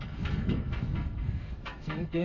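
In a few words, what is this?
human voice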